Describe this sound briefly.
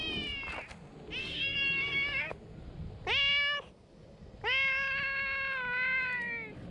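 An orange-and-white stray cat meowing loudly and repeatedly, about ten calls.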